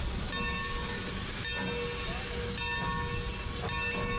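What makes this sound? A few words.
train bell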